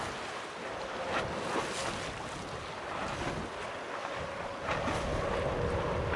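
Wind gusting on the microphone over the steady distant rumble of a Boeing 777 freighter's twin jet engines on approach, with a faint steady whine running through it.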